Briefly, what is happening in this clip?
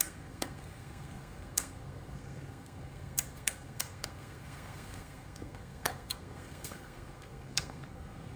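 Scattered sharp clicks and taps, about a dozen at irregular intervals, over a faint low steady hum that comes and goes.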